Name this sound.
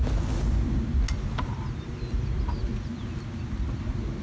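screwdriver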